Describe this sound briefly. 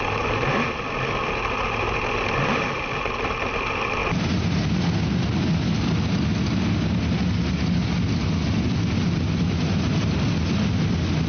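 Sprint car V8 engines. Onboard, the car's engine runs steadily at low speed.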